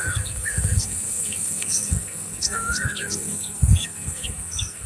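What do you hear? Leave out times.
Birds calling.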